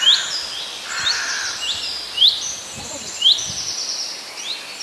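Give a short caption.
Birds chirping in the background.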